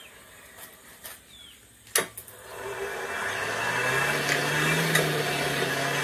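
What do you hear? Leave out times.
Hand-crank forge blower being cranked up.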